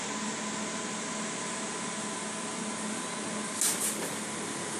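Steady hum of a kitchen fan running, with one sharp click a little before four seconds in.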